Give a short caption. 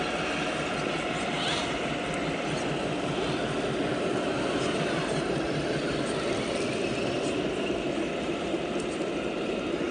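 Electric motors and gearboxes of several radio-controlled scale crawlers running steadily as they drive through mud and water.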